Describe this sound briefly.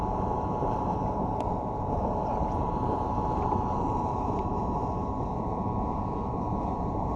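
Electric trolling motor running steadily with a constant high hum, over a wash of water noise.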